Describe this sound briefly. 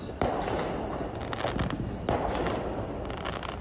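Fireworks going off.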